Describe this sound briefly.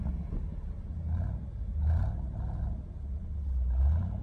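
Jeep engines revving in repeated surges, rising and falling in pitch, as a lead Jeep strains on a tow strap to pull a Jeep Wrangler stuck in deep snow.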